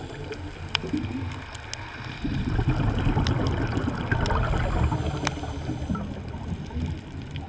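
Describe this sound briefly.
Scuba diver breathing through a regulator underwater.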